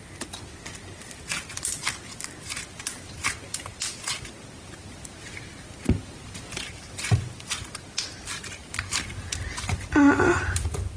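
White marshmallow slime, softened with baby lotion, kneaded and stretched by hand: scattered small crackles and pops, with a brief louder pitched sound near the end.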